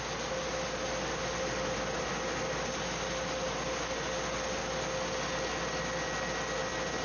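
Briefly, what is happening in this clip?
Tanaka 6 kW laser cutter cutting 1/2-inch mild steel.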